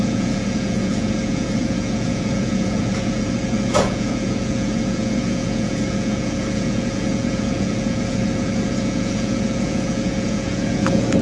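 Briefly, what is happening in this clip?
Steady electrical hum and whir of a running kitchen appliance.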